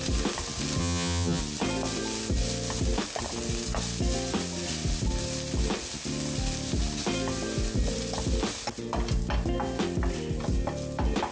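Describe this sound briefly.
Garlic, onion and carrots sizzling in hot oil in a nonstick wok while a wooden spatula stirs them, with frequent short scrapes and taps of the spatula against the pan.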